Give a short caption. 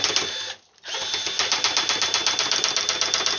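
Drill-driven nibbler attachment punching its way through sheet metal in a rapid, even clatter.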